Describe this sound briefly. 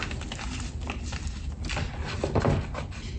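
Hands squeezing and crumbling soft, powdery reformed gym chalk: a low, soft crunching and crinkling of packed chalk giving way.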